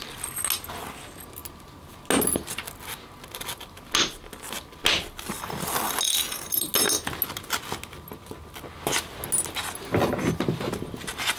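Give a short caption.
Flint knapping: an antler hammer striking the edge of a flint tranchet adze blank, giving sharp, irregular clicks as flakes come off while the underside is flattened. Between the strikes come several short stretches of scraping as the edge is rubbed with a stone.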